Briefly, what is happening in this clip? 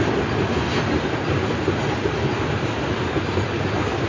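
Coal hopper cars rolling past on steel wheels.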